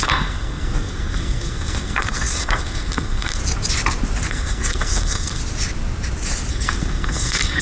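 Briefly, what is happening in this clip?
Pages of a book being turned and papers handled on a desk: soft scattered rustles and light ticks.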